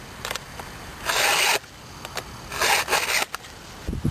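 Round chainsaw file rasping across the cutter teeth of a Stihl saw chain: two slow, light strokes about a second and a half apart, the chain being hand-sharpened at a 30-degree angle without pressing.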